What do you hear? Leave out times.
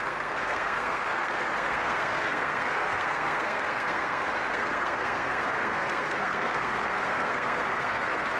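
Large crowd applauding steadily.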